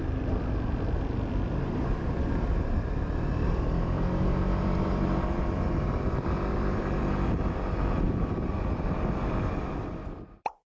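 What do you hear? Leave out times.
Suzuki Burgman 200 scooter's single-cylinder engine running on the road with heavy wind rush over the microphone. Its pitch rises and falls a few times as speed changes.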